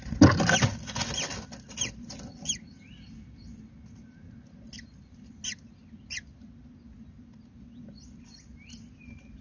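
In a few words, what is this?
nestling bird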